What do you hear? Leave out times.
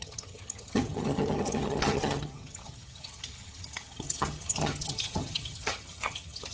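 Beaten eggs frying in hot oil in a pan.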